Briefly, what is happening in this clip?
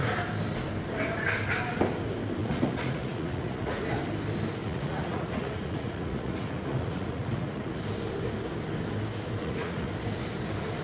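Steady rumble of fish-processing-room machinery.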